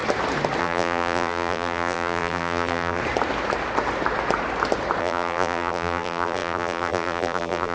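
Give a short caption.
Audience applauding in a large church.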